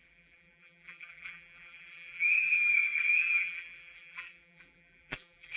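Steam whistle played by the LokSound 5 sound decoder of a Fleischmann BR 03 model steam locomotive: one whistle of a little over a second over a faint steady hiss of steam, its pitch dipping slightly in the middle. A single sharp click follows about two-thirds of the way in.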